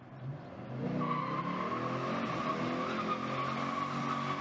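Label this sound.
car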